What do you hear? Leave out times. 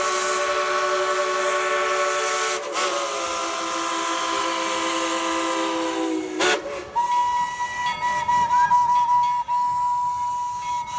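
Steam locomotive whistles.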